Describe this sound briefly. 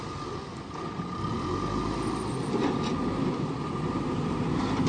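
JCB backhoe loader's diesel engine running under load as the machine works, its level rising and falling, with a few sharp knocks.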